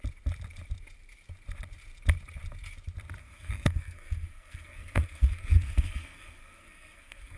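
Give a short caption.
Mountain bike ridden fast down a rough forest trail, heard from a camera on the bike or rider: wind rumble on the microphone with frequent sharp knocks and rattles as the bike hits bumps and roots.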